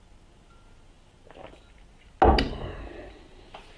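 A beer glass set down on a wooden table: one sharp knock with a quick second tap, and the glass ringing briefly as it fades.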